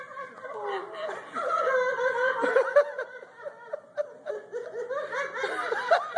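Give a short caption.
Several people laughing helplessly in fits that swell and fade, the 'holy laughter' of a charismatic revival meeting.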